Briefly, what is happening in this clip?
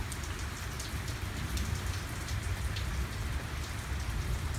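Heavy rain falling steadily, a dense hiss of rain on wet surfaces with scattered sharp ticks of single drops striking close by.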